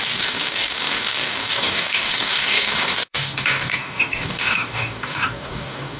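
Tap water running onto boiled noodles in a steel bowl as they are rinsed by hand, a steady hiss and splash. It stops suddenly about three seconds in, and a few sharp metallic clinks follow.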